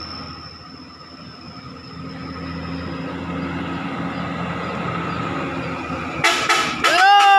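Diesel cargo truck's engine running as it approaches, growing louder. Near the end come a few short toots and then a loud, long horn blast whose pitch rises and then falls.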